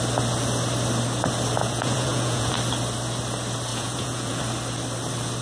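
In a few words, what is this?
cats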